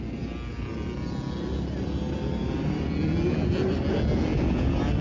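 Sport quad and dirt bike engines running and revving close by, growing louder, with rising revs in the second half.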